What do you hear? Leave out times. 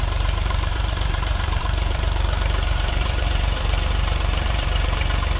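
Sonalika DI-35 RX tractor's diesel engine running steadily, a constant low drone, with the tractor and its loaded trailer stuck in deep sand.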